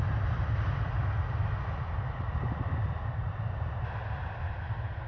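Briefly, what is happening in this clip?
Jet engines of a twin-engine wide-body airliner rolling out on the runway just after landing.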